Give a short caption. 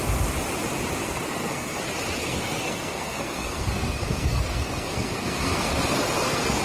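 Ocean surf breaking and washing up the sand, swelling and fading with each wave.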